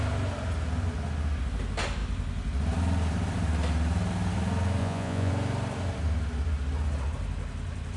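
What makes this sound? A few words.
UTV engine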